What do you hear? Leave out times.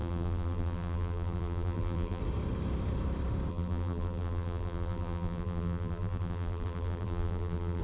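Honda NC750X's parallel-twin engine running under way, heard from on board the motorcycle.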